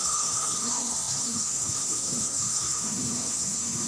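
Steady low background hiss of a quiet room, with a faint thin tone that slides slightly down in pitch during the first couple of seconds.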